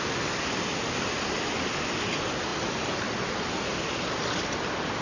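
A steady rushing hiss of outdoor noise with no clear events in it.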